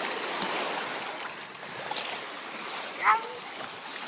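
Choppy shallow water washing and splashing in a steady rush, loudest in the first second and a half. A brief high call with a falling pitch cuts through about three seconds in.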